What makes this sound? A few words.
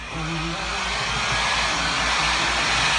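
heat gun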